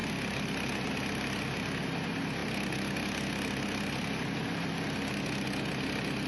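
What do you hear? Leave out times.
Small air-cooled petrol engine running steadily, belt-driving a multi-crop legume thresher while crop stalks are fed into its hopper. The engine drones continuously, with no break.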